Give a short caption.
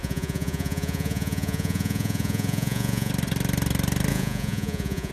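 Honda Helix CN250 scooter's single-cylinder four-stroke engine running through a prototype aftermarket silencer fitted with a dB-killer insert.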